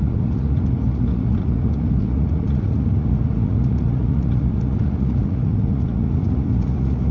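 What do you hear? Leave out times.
Steady low rumble of engines and airflow heard inside the cabin of a four-engine Airbus A340 airliner on approach, with a few faint clicks.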